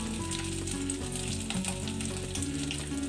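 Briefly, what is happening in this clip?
Small prawns (chingri) sizzling in hot oil in a kadai, a steady sizzle with crackles and a few sharp pops, as a spatula lifts the fried prawns out of the pan.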